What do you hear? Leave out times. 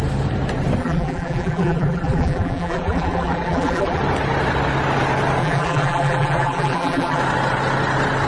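MAN TGS 24.440's 12.4-litre six-cylinder Euro 5 diesel idling with a steady low hum.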